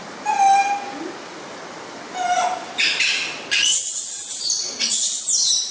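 Young macaques calling: two short coos, about a second and two and a half seconds in, then from about three seconds a run of loud, high-pitched squeals with sliding pitch.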